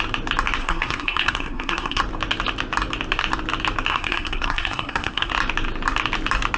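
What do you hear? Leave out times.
Vega mechanical keyboard with OP Black switches, an aluminium plate, ePBT keycaps and full foam, typed on fast and continuously as a dense stream of key clacks.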